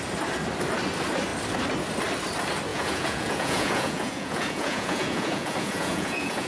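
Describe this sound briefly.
Freight train of covered hopper cars rolling past close by: a steady loud rumble of steel wheels on rail, with clicking as the wheels cross rail joints.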